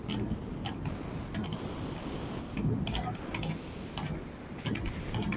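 About a dozen faint, irregularly spaced clicks from a computer's controls as pages of a document are skipped through, over quiet room tone.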